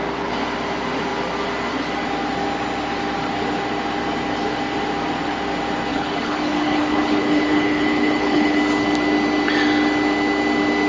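Steady electric hum of an Opel Signum swirl-flap actuator motor driven by a scan tool's actuation test, growing a little louder about six and a half seconds in. The motor is straining: the owner finds it very weak and worn, with a faulty end-position sensor, behind fault codes P1112 and P1113.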